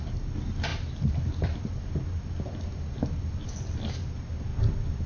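Kittens scampering and playing on a hard floor: scattered soft thumps and clicks from paws and toys over a steady low hum.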